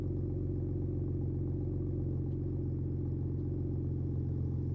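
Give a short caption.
BMW M4's S55 twin-turbo inline-six idling through VRSF catless downpipes and an RPI GT resonated catback exhaust.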